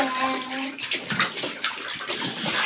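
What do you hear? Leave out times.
Water splashing and sloshing in a bathtub as a baby is washed by hand.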